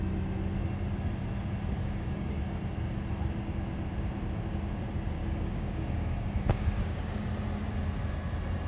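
Crane truck's engine running steadily, powering the boom as it hoists a rooftop air-conditioning unit, with one sharp click about six seconds in.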